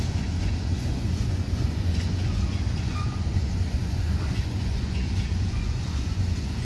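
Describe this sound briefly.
Freight cars of a Kansas City Southern manifest train rolling over a grade crossing: a steady low rumble of steel wheels on rail.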